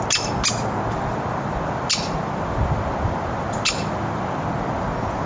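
Woodpecker giving five short, sharp calls at uneven intervals over a steady low background noise.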